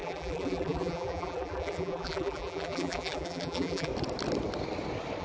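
Distant go-kart engine running as the kart laps the far side of the circuit, mixed with wind noise on the microphone and a few light ticks partway through.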